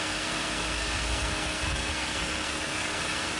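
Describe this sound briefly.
Steady mechanical hum from the engine bay of a 2004 Mitsubishi Lancer, with a few even, constant tones over a steady hiss and a couple of brief low rumbles.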